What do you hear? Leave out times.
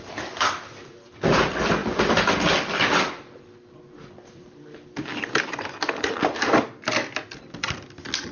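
Cardboard box and clear plastic blister packaging being handled and opened: many irregular clicks, knocks and rustles.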